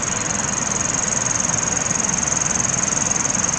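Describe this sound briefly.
Floodwater rushing and churning around fallen logs, a steady roar of water.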